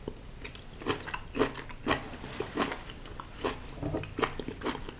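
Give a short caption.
Close-up chewing of a mouthful of green beans, with many short wet clicks and crunches.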